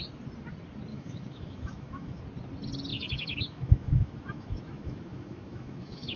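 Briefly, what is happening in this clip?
A songbird singing faintly.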